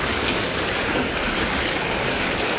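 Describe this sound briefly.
Heavy hailstorm with rain: large hailstones and rain pelting the street and parked cars in a loud, dense, steady rush of impacts.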